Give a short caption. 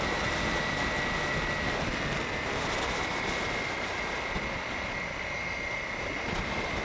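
Motorcycle engine running on the move, with road and wind noise and a steady high whine.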